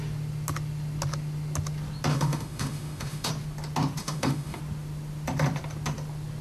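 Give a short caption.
Typing on a laptop keyboard: irregular key clicks over a steady low hum.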